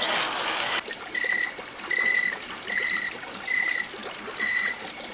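A hiss that cuts off about a second in, then a G-scale model steam locomotive's sound-unit bell ringing steadily, one strike about every 0.8 seconds.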